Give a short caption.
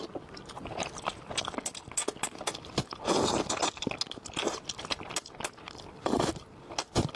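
Close-miked mukbang eating: wet chewing, lip-smacking and slurping of saucy food, as a steady run of sharp clicks and smacks.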